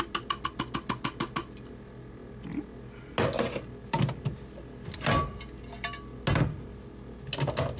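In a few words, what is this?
herb grinder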